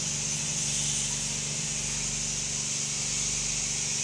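Powered sheep-shearing machine running steadily as the handpiece cuts through fleece: an even mechanical hum with a high hiss.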